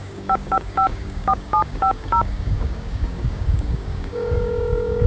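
Phone keypad tones: seven quick two-tone beeps as a number is dialled, then a steady ringing tone of the outgoing call starting about four seconds in. A low rumble runs underneath from about halfway through.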